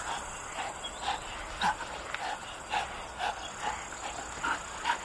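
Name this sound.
dog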